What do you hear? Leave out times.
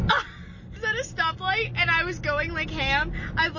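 A young woman laughing, with high-pitched giggles and squeals.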